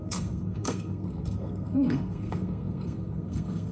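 A person slurping and chewing a mouthful of ramen noodles, with two sharp wet mouth smacks in the first second and a short hum falling in pitch about two seconds in, the loudest moment. A steady low hum runs underneath.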